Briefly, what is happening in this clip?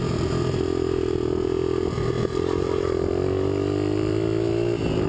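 Dual-sport motorcycle engine running under way on a dirt track, heard from the rider's own bike, its revs climbing and dropping back several times.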